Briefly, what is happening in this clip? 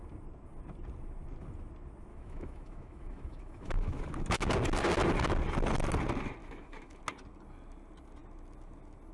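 Car running on a snowy road with steady tyre and engine noise.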